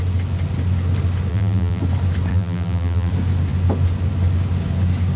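A steady low hum, like electrical hum on a sound system, with a few faint ticks.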